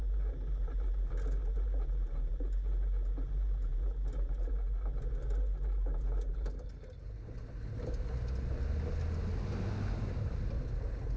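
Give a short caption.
A Toyota 4WD driving a rough dirt track, its engine running with heavy low rumble from the tyres on the track and wind.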